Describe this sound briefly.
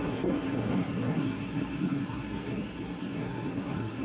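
Running sound from inside a JR Kyushu 305 series electric train's motor car: the VVVF inverter and permanent-magnet traction motors whine in a falling tone as the train slows under braking.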